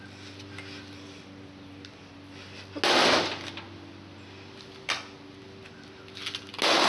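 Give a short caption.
Metal space heater housing being smashed.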